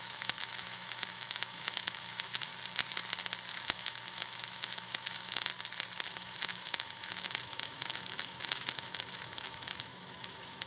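Flux-cored arc welding: the arc of a flux-core wire gun running a cap pass on steel plate, giving a steady, dense crackle over a hiss.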